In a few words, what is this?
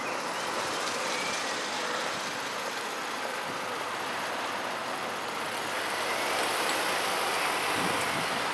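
crossing bell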